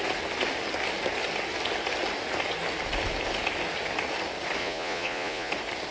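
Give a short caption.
Applause from the seated chamber: many hands clapping in a steady, even patter for the whole pause.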